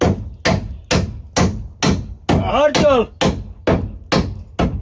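Hammer blows landing at an even pace, a little over two a second, with a man's short shout about three seconds in.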